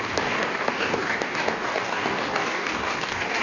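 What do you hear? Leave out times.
A large audience applauding, many hands clapping at once in a dense, steady patter.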